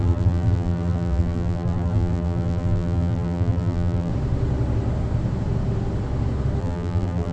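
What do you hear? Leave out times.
Cabin sound of a 2009 New Flyer D40LFR transit bus under way: the Cummins ISL diesel engine drones steadily over road noise.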